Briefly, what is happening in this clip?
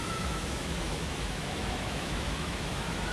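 Steady rush of water running down the slides and splashing from the play structure, with distant voices of bathers.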